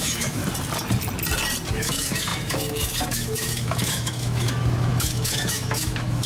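Metal hand tool digging and scraping in dry, sandy soil, giving repeated short gritty scrapes, with a steady low hum underneath that gets stronger about halfway through.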